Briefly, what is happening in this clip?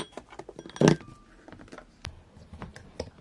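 Hands handling plastic slime tubs and slime: lids clicking and knocking against a glass bowl, slime squished and scooped out of a tub, and a paper towel crinkling.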